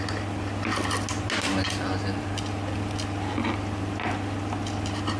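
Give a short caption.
Small metal clicks and clinks as screws and a metal mounting plate are handled and driven with a hand screwdriver into a wooden drawer front. The sharp clicks come in two clusters, over a steady low hum.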